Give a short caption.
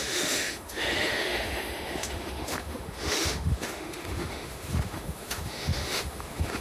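Footsteps on paving and dry grass, with irregular soft knocks and rustles from a handheld phone being carried.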